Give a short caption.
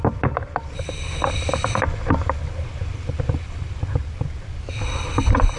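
Water slapping and splashing around a rigid inflatable boat at sea, with sharp knocks of dive gear and a low rumble underneath.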